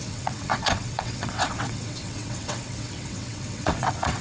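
Light clicks and taps of eggs against a clear plastic egg carton as they are lifted out and set down: a scatter of clicks about a second in and a couple of sharper ones near the end.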